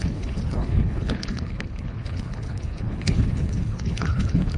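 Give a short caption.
Car driving.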